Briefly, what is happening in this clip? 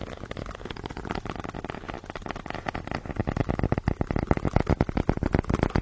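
Fingers tapping and scratching rapidly on the cover of a pocket dictionary, with several tapping recordings layered over one another into a dense, continuous patter.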